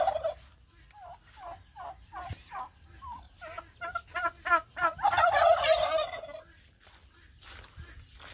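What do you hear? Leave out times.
Domestic turkey toms gobbling.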